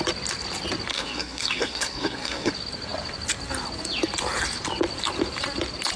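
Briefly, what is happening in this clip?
Close-up eating sounds: bamboo chopsticks clicking against a ceramic rice bowl, with chewing and lip smacks. There are three longer scraping, slurping spells as rice is shoveled from the bowl into the mouth.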